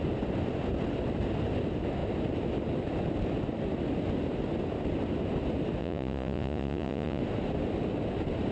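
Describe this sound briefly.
Steady low rush of wind and road noise on a bike-mounted action camera, with the KTM Duke 390's single-cylinder engine running beneath it at road speed. The bike is brand new and being run in.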